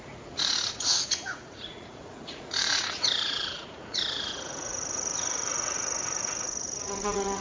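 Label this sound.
birds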